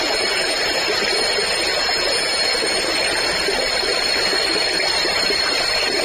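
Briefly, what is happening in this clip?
Steady tropical-forest ambience: a constant rushing like a nearby stream, with a steady high drone from insects.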